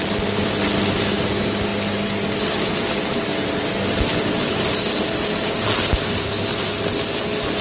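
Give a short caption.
Shark Rotator Powered Lift-Away upright vacuum running steadily on carpet: an even motor hum with a constant whine.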